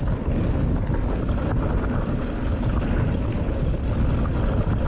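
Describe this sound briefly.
Mountain bike descending a dirt trail at speed: steady wind rush on the microphone over the rolling of tyres on dirt, with a constant patter of small knocks and rattles from the bike over bumps.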